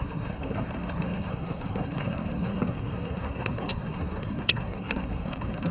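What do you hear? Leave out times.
Steady low hum inside a car, with rain falling on it, broken by occasional small clicks of a plastic fork against a paper chili cup.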